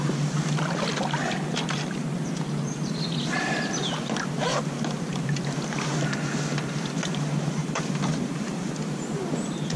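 Carp splashing in a landing net at the water's edge as the net is drawn in and lifted, water dripping, with scattered light knocks and taps. A quick cluster of sharp taps near the end as the net is set down on the bank.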